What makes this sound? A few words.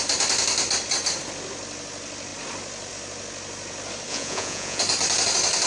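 hydraulic breaker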